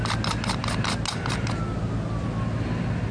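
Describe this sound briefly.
Metal parts of a Gemtech GM-45 suppressor clicking together as it is put back together by hand.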